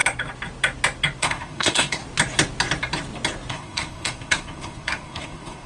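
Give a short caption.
Quick, irregular clicks and light plastic-and-metal knocks from seating the resin vat on an Elegoo Saturn 8K resin printer and turning its thumbscrew by hand.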